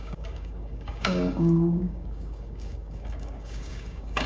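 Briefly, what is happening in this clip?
Plastic handling and clicks as a white plastic tray is fitted onto a mini sewing machine's arm.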